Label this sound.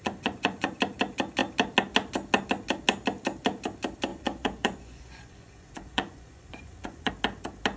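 knife chopping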